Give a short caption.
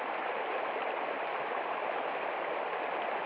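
Small forest stream rushing over rocks in a steady, unbroken rush of water.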